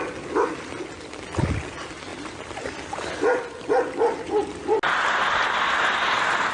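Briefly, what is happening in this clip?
Fast-flowing brown floodwater rushing past a concrete wall.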